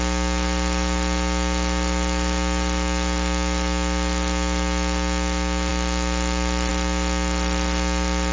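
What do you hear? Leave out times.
Steady electrical mains hum, a low buzz with many evenly spaced overtones, over a constant hiss; it never changes.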